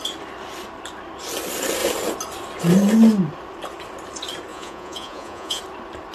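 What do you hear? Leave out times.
Chopsticks and a spoon clicking lightly against ceramic bowls and a stainless steel pan during eating.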